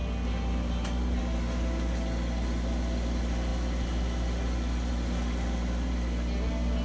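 Kubota B2601 compact tractor's three-cylinder diesel engine running steadily at working revs while the root rake grapple digs into the soil.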